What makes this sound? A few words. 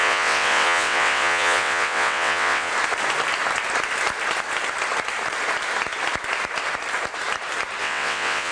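applause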